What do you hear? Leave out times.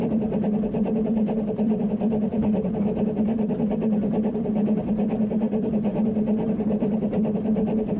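Narrow-gauge steam train behind the locomotive Dolgoch, making a steady, unbroken drone with two held low hums.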